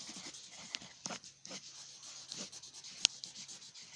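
Pencil writing on paper: short scratching strokes as letters are written, with one sharp click about three seconds in.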